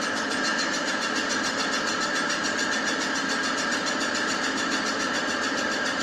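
Grinding machine's abrasive wheel grinding down the hard weld build-up on a bus rear wheel hub's wheel seat, turning the seat back to size. The grinding runs steady and even throughout, over the hum of the machine.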